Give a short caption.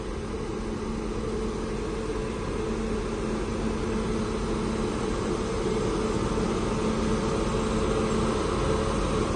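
Indian Railways electric locomotive and its passenger train approaching and running past a station platform, with a steady hum and rumble that grows louder as it nears.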